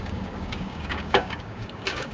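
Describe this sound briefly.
Scattered metal clinks and knocks of tools and parts as a truck's engine mount is worked free from under the raised engine, over a low steady hum.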